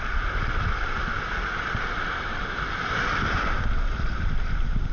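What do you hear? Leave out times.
Shallow surf washing and sloshing around a camera held at the waterline, with a steady hiss and a low rumble of water and wind on the microphone and a few sharp splashes.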